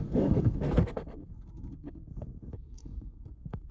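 Fingertip pressing scotch tape against the wall of a clear container: a loud low rumble of rubbing and handling for about the first second, then a few light ticks and crinkles of the tape.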